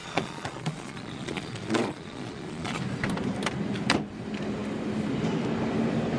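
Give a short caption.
A train running along the track behind the fence.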